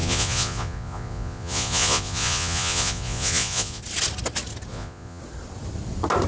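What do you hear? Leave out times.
Hands handling a plastic oil filter housing cap and a paper cartridge oil filter: scattered sharp clicks and knocks.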